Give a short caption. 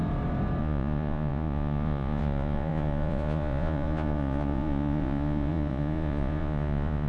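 Porsche 993 Cup's air-cooled flat-six engine heard from inside the cockpit.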